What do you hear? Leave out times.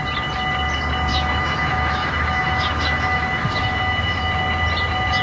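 Dutch level-crossing bells ringing steadily while the warning lights flash and the barriers are down.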